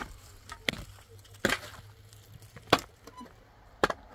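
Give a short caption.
Irregular crunches, scrapes and sharp knocks.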